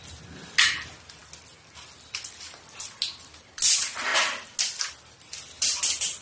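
Hand mashing and mixing charred brinjal and tomato with chopped onion in a steel bowl: irregular soft squishing and crunching, with a sharper click about four seconds in.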